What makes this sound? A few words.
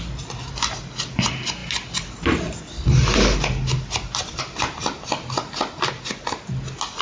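ink blending tool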